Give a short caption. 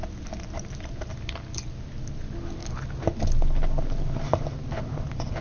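Close-miked chewing of a dense, fudgy brownie muffin, with many small wet mouth clicks.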